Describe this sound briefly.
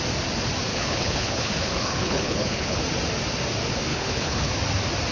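Steady rush of a large indoor waterfall pouring from a glass dome into its basin, an even, unbroken wash of water noise.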